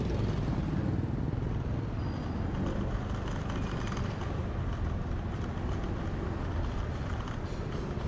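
Steady traffic noise of a busy street, with the engines of passing vehicles.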